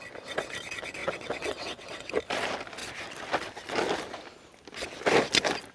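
A knife cutting and sawing through the tail of a large stingray in irregular scraping strokes. The strongest strokes come about two, three and a half, and five seconds in.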